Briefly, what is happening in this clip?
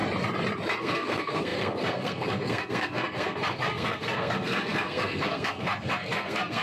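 Stone crusher running and breaking rock.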